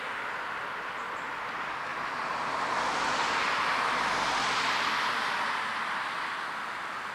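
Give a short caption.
Road traffic: cars passing close by, tyre and engine noise swelling and fading.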